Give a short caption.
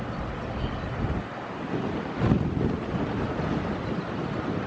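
Cargo ship's engine running steadily, with wind on the microphone.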